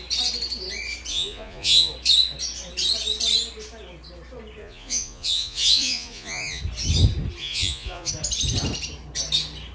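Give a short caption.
Many caged pet birds, small parrots such as lovebirds among them, chirping and squawking in quick, overlapping high-pitched calls.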